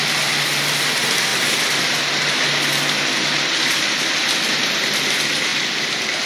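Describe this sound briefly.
N-gauge model trains running on a layout: a steady rushing rattle of small wheels on the track, with a faint low motor hum now and then.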